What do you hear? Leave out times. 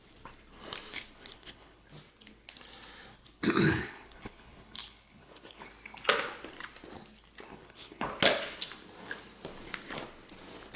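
Snow crab leg shells cracking and snapping in the hands, mixed with chewing of the crab meat. The cracks come sharp and irregular, with a quick run of them late on.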